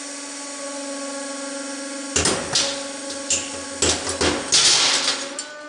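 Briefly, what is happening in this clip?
A 150-ton hydraulic press runs with a steady hum as its ram bears down on three nested steel ball bearings.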